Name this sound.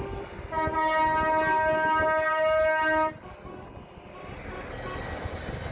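truck horn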